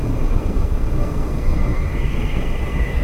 Berlin Bürknerstr., backyard window - blackbird, aircraft
quiet evening, it's cold, a blackbird is singing, an aircraft is passing by
(SD702, S502ORTF)
Berlin, Germany, 3 May 2017